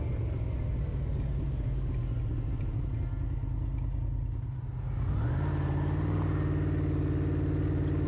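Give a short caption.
Yamaha VMAX 1200's V4 engine under way.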